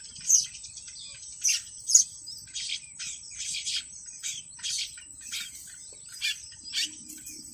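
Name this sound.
bird chicks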